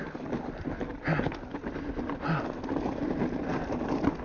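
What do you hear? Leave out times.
Mountain bike descending a rough rocky trail: continuous tyre noise over loose stone and gravel, with frequent sharp knocks and rattles from the frame, chain and suspension as it hits rocks.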